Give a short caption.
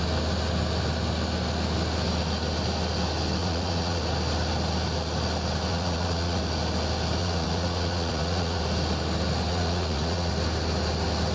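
Steady drone of a Cessna 172's piston engine and propeller in flight, heard inside the cabin with a loud rushing hiss.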